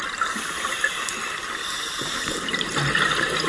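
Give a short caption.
Scuba diver breathing underwater through a regulator, faint.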